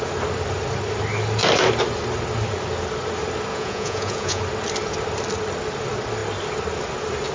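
A small hammer taps the cast-aluminium headstand twice in quick succession about one and a half seconds in, nudging it back into square. A faint steady hum runs underneath, with a few light clicks later on.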